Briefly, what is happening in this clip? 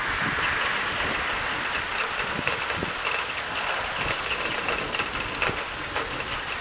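Steady noise of rain and wind in a thunderstorm.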